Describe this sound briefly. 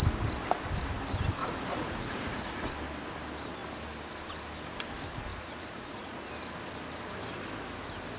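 Cricket singing.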